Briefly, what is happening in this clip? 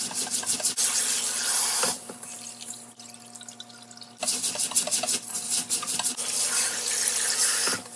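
Rice being washed by hand in water in a stainless steel bowl in a sink: rapid swishing and rubbing of the wet grains in two spells.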